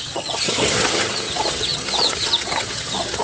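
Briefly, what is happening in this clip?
Beef sizzling and crackling on a wire grill over charcoal, with chickens cheeping throughout in the background.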